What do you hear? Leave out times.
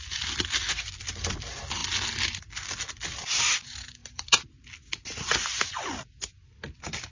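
Close-up handling of paper and tape: rustling, sliding and tearing of paper and washi tape in many short strokes as an item is wrapped and an envelope is taped shut.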